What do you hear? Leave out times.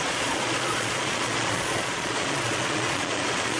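Sawmill machinery running steadily, a constant hum under a loud, even hiss, with a few scattered metallic knocks.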